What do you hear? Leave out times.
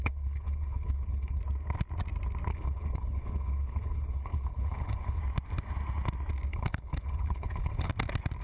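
Wind buffeting a handlebar-mounted camera's microphone while a mountain bike rides a rough dirt singletrack: a steady low rumble with constant small knocks and rattles from the bike and mount jolting over bumps.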